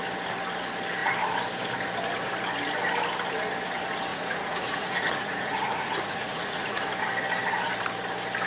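Water trickling and bubbling in a 150-gallon aquarium, with small splashy blips over a steady low hum and a faint steady tone.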